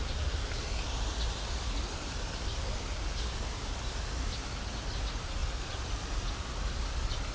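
Outdoor ambience: wind rumbling on the microphone over a steady hiss of distant city traffic, with a few faint short high chirps.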